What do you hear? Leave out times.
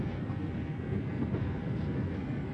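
Steady running rumble of a moving passenger train, heard from inside the carriage.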